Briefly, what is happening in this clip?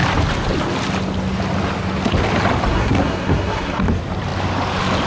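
Wind gusting on the microphone and small waves lapping around a kayak.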